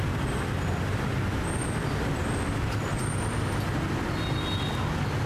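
Steady rumble of passing street traffic, engines running, with a few brief high-pitched squeaks over it.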